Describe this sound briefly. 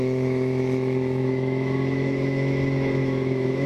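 Turbocharged 1JZ-GTE straight-six in a Holden VB Commodore idling steadily.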